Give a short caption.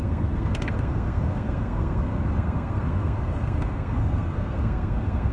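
Steady low cabin rumble inside an Airbus A380 with GP7200 engines on final approach: airflow and engine noise at an even level.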